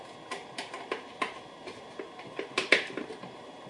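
Scattered light clicks and taps at irregular intervals, the loudest just before three seconds in, from hands working on the hardware of a rotating lazy susan corner-cabinet shelf.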